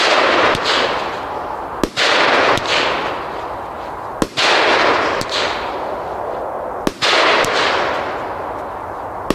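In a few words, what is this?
firework cake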